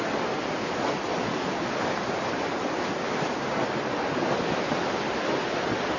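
Muddy floodwater rushing steadily across a road, a continuous noise of fast-moving water.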